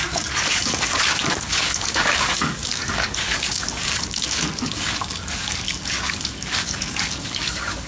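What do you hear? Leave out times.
Water splashing and dripping in many small irregular spatters as a dog is washed.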